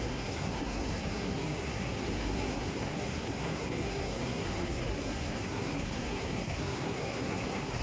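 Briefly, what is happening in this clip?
Steady machinery roar of a POF shrink-film blown-film extrusion line and its film winder running, with a faint steady high whine over it.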